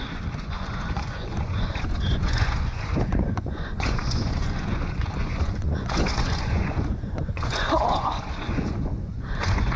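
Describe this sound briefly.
Mountain bike riding fast down a loose gravel trail: wind buffets the bike-mounted or helmet microphone, and the tyres run over stones while the bike rattles and knocks over the bumps.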